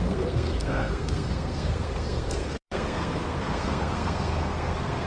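Steady outdoor background rumble of distant traffic, with a few faint high chirps. The sound cuts out for an instant just under halfway through.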